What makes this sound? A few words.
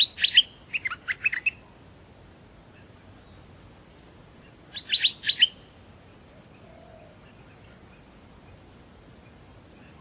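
bulbul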